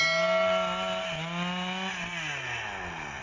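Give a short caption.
Husqvarna 395 two-stroke chainsaw cutting through rubber-tree logs, its engine revving up and bogging down again and again as the chain bites.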